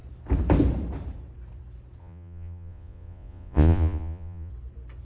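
Two heavy thuds about three seconds apart: aikido partners landing on the mat in breakfalls as they are thrown, each one echoing through a large sports hall.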